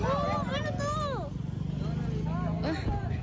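A motor vehicle's engine running steadily as a low rumble, easing off about two and a half seconds in, with high-pitched voices talking over it twice.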